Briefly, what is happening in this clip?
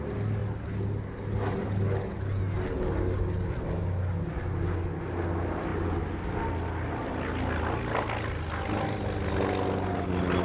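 Consolidated PBY-5A Catalina's twin Pratt & Whitney R-1830 Twin Wasp radial engines droning on a low flypast.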